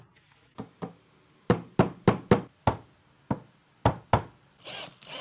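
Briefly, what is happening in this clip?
Steel hammer knocking on the wooden parts of a flat-pack shelf: about a dozen sharp knocks, some in quick pairs and triples.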